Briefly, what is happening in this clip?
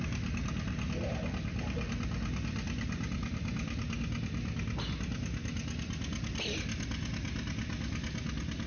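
Vintage John Deere tractor's engine running hard under load as it drags a weight-transfer sled down a pulling track, a steady low pulsing beat that grows slightly fainter as the tractor moves away.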